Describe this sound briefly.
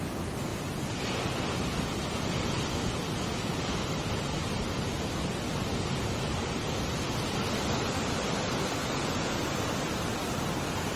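Ocean surf rushing steadily, an even wash of wave noise with no single crash standing out.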